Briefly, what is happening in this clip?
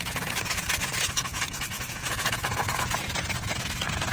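Small bristle brush scrubbing wet, soapy chrome taillight bezels, a quiet irregular scratching.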